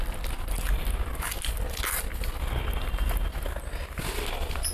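Close-miked eating sounds of a person eating rice with curry: scattered soft clicks and smacks. A steady low hum runs underneath.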